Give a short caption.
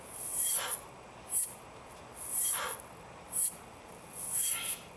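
A mace swung round behind the head in repeated circles, swishing through the air.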